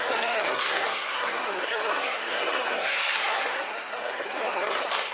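Skateboard wheels rolling back and forth across an indoor mini ramp, a loud, steady rolling noise.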